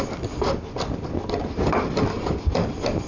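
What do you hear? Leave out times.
Veritas router plane taking small passes across a wooden half-lap cheek: short, irregular scraping strokes of the blade shaving the wood, mixed with light clicks. A few louder knocks come through.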